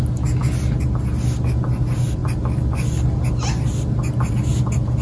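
Graphite pencil scratching short, irregular strokes on paper, writing small grid numbers along the margin, over a steady low hum.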